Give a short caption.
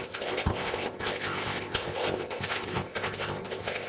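Front-loading washing machine tumbling a load of rubber balloons.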